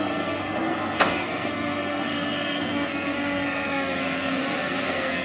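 JCB crawler excavator's diesel engine running steadily under load, with a hydraulic whine shifting slightly in pitch as the boom and bucket work. A single sharp clank about a second in.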